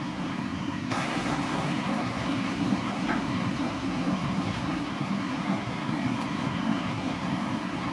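Diced chicken frying in a pan, sizzling steadily over a fan-like hum. The sizzling hiss gets louder about a second in, as cream goes into the hot pan, with one short blip a couple of seconds later.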